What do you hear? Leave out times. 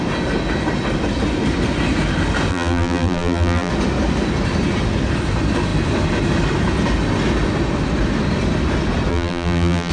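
Freight train cars rolling steadily through a grade crossing: the continuous noise of steel wheels on the rails, even in level throughout.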